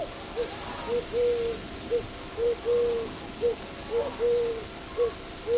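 A dove cooing: a low three-note phrase, one long coo and two short ones, repeated about every second and a half. A second, slightly higher coo overlaps near the start and again near the end.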